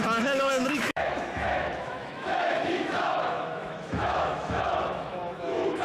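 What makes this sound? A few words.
crowd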